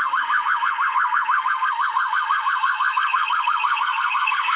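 Police car siren on a fast yelp, its pitch sweeping up and down rapidly, about seven times a second, loud and steady: the car is responding to an emergency call.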